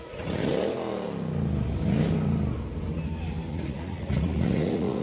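Big V-twin motorcycle engine revved in short blips while standing still. It rises and drops back to idle three times, the first and last the biggest.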